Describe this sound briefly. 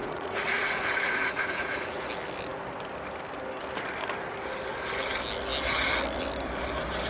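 Spinning reel being cranked to wind in line, a whirring, ratcheting mechanical sound that comes in several spells.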